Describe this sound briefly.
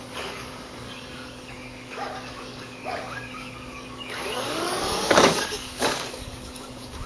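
HPI Wheely King electric RC monster truck with a 20-turn motor, its motor whining and rising and falling in pitch as it speeds up and slows.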